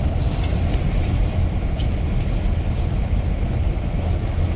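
Cabin noise inside a moving GAZ-A64R42 Gazelle Next minibus: a steady low engine and road rumble, with a few faint ticks.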